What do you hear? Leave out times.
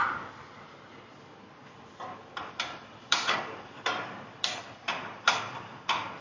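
Gas stove burner being lit with a hand-held spark lighter.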